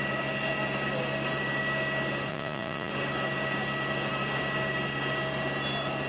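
Parked Airbus A321's auxiliary power unit running: a loud, steady turbine whine over a low hum, unchanging in pitch.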